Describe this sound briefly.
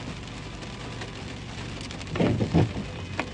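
Steady rain falling on a car.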